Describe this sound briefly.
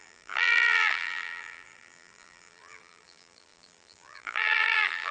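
Parrot calls.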